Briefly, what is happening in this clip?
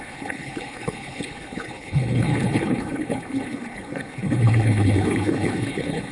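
Scuba diver breathing through a regulator underwater.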